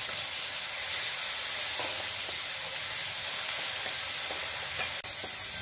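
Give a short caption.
Ground onion paste frying in hot oil in a wok.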